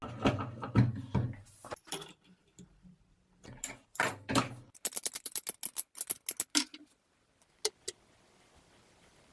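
Metallic clinking and knocking as a brass pipe fitting is handled at a bench vise, then a quick run of sharp scraping strokes, about seven a second for two seconds, as a hacksaw blade is rasped across the fitting's male thread to roughen it. Two light clicks follow near the end.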